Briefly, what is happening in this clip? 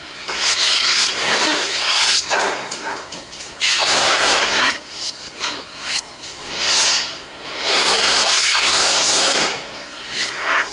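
Orange adhesive tape being pulled, peeled and rubbed down against a wall.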